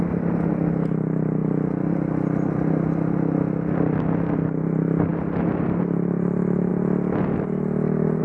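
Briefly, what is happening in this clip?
Enduro dirt bike engine running under the rider at a helmet camera, its pitch rising and falling with the throttle while riding a dirt track.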